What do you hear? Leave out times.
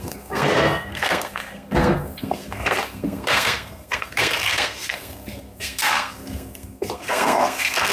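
A plastic packet of sliced ham crinkling and being pulled open by hand, in irregular bursts of crackling.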